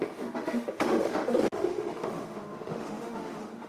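Large plastic toy trucks rattling and clattering as they are rolled and handled on a wooden floor, with many quick clicks and knocks of plastic.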